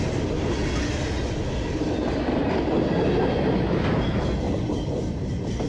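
Empty open-top rock hopper cars of a freight train rolling past at trackside, steel wheels rumbling and clacking over the rail. The last car goes by near the end and the noise starts to ease.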